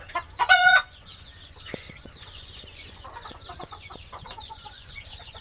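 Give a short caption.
A large flock of desi chickens clucking and chattering non-stop.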